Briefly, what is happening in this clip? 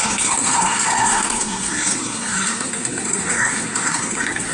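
Fresh lime juice poured in a stream from a steel vessel into a glass, splashing steadily as the glass fills, with a few small clicks.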